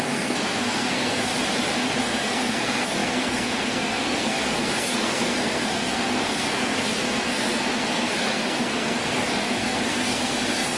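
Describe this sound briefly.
A row of Muratec 21C automatic cone winders running: a loud, steady mechanical drone with a constant hum and faint clicks now and then.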